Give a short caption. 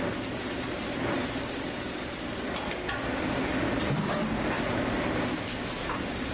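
Leadwell V-20iT CNC machining centre working a brass part.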